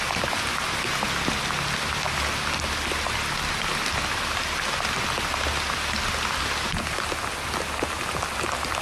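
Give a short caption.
Steady rain falling on leaves: an even hiss with many separate drops ticking.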